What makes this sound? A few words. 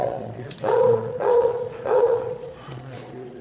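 dog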